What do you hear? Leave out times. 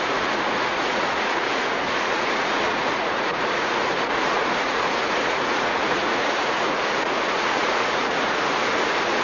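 Frio River rapids rushing steadily as the water pours over a low rock ledge.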